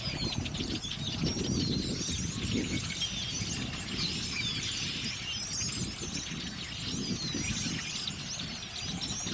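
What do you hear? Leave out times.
A large flock of blackbirds calling in a constant, dense chatter of many overlapping chirps, with wind buffeting the microphone in gusts.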